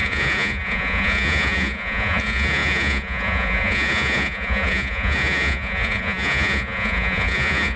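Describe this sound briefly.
Champ buggy go-kart engine running hard under race throttle, heard from a camera mounted on the kart.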